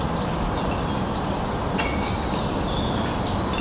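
Steady outdoor ambient noise with faint, short bird chirps scattered through it and a single sharp click about halfway through.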